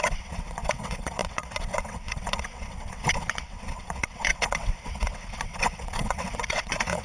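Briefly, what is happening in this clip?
Dry grass brushing and scraping against a dog's collar-mounted camera as the dog runs through a field, with the dog's quick footfalls and frequent sharp knocks and clicks throughout.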